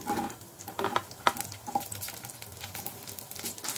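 Cauliflower florets dropping into a non-stick kadhai of hot oil: irregular light taps and clicks as the pieces land and are pushed about with a spatula, over a faint sizzle of the oil.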